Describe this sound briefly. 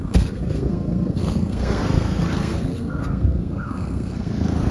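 Domestic cat purring steadily, close up, with a couple of soft knocks from handling.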